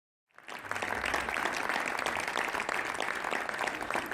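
Audience applauding, the clapping coming in about half a second in after dead silence and holding steady.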